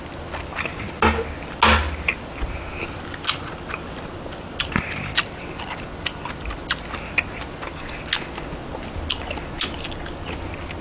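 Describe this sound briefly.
Close-miked chewing of a mouthful of Korean-Chinese fried rice, with scattered sharp clicks throughout.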